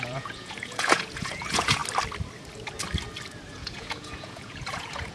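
Fish thrashing and splashing in shallow water crowded inside a hauled-in fishing net, with hands scooping through the water. Irregular splashes, the loudest about a second in.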